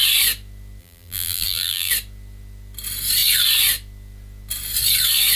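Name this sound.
knife sharpening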